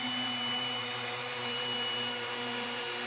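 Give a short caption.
Plunge router with a wing (slot) cutter bit starting and spinning up to a steady high whine while cutting the side slots for T-track in a plywood table.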